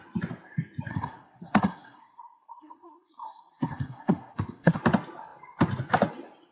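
Typing on a computer keyboard: two quick runs of keystrokes with a pause of about a second and a half between them.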